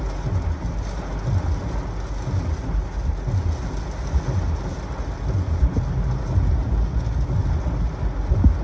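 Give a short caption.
Heavy thunderstorm rain and strong gusty wind heard from inside a car: a steady low rumble with frequent short, irregular thumps as gusts buffet the car.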